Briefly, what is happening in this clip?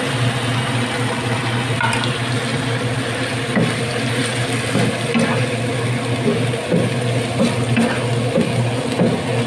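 Chopped chilies and seasonings sizzling in a frying pan while a wooden spatula stirs them, knocking and scraping against the pan.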